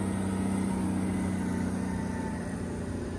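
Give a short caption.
Diesel engine of a Champion 740 motor grader working through snow.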